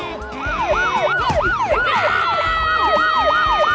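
Police-style siren in fast yelp mode, its pitch sweeping up and down about three times a second. About two seconds in, a long steady tone that slowly sinks in pitch joins it, over low rumbling.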